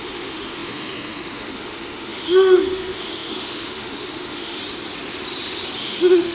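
Ural owl hooting: three low, short hoots, one about two and a half seconds in and two close together near the end, over a steady low background hum. Faint high thin bird notes sound behind them.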